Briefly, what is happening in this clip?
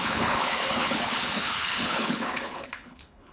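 Corded drill with a paddle mixer churning stucco patch mix in a plastic bucket.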